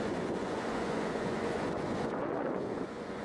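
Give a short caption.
Passenger excursion boat under way: a steady engine hum with the rush of the churning wake, and wind buffeting the microphone.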